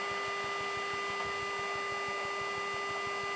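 Steady cabin background of a Boeing 737-800 at the gate: an even airflow hiss with a constant hum and higher whines over it.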